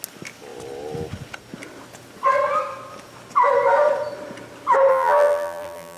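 A dog giving three loud, drawn-out barks about a second apart in the second half, after a fainter whine about half a second in.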